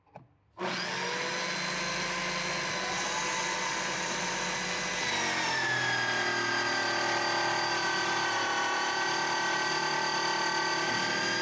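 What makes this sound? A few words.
drum sander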